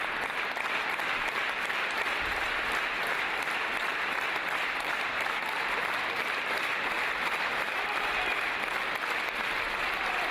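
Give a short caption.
Large concert-hall audience applauding steadily, a dense, unbroken wash of clapping.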